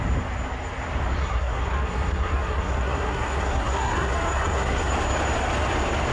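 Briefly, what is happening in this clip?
Heavy diesel truck engine idling: a steady low rumble that does not change.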